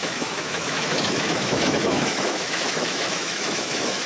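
Steam locomotive 434.2186 heard from inside its cab, rolling slowly: a steady hiss of steam with the running noise and rattle of the engine over the track.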